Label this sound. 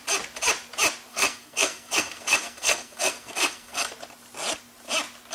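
drain snake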